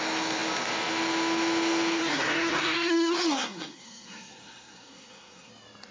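Vacuum cleaner running at the hole, sucking up drill swarf and cutting chips from a head-bolt hole just drilled in the engine block. It gives a steady motor hum and hiss, louder for a moment about two and a half seconds in. It is switched off just before three and a half seconds in, and the motor's whine falls away as it spins down.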